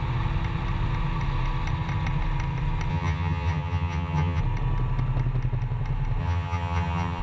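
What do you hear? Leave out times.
Open-cockpit gyroplane's engine and propeller running steadily in flight, heard from an onboard camera.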